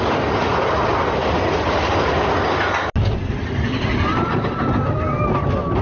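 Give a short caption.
Big Thunder Mountain Railroad mine-train roller coaster running along its track at speed: a continuous loud rumble and clatter of the cars on the rails, with riders' voices calling out now and then.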